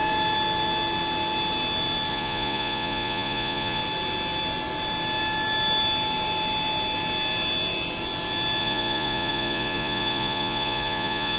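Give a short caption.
Steady, loud whine of a Boeing 777-200ER's machinery running on the ground, heard from beneath the wing during flap extension. Several steady high tones sit over a rushing noise, starting abruptly and holding unchanged.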